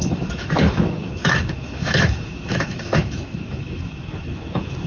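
Four knocks, about three-quarters of a second apart, the second the loudest, over a faint steady high tone.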